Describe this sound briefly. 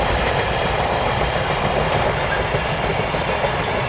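A freight train passing close by.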